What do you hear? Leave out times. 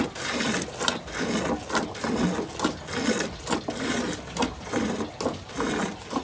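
Cow being milked by hand into a metal basin.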